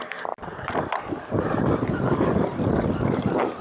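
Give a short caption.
Atlantic croaker held in the hand croaking.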